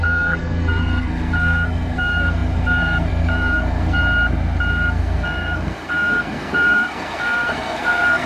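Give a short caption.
A heavy earthmoving machine's reversing alarm beeping steadily and evenly over the low rumble of its diesel engine.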